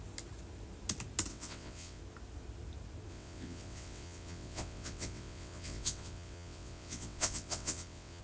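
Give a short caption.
Light, irregular clicks and taps of typing, coming in short clusters with brief gaps between them.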